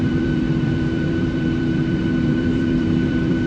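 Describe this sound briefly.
Boeing 737-600's CFM56-7B jet engines at taxi power, heard inside the cabin: a steady low rumble with a constant engine whine.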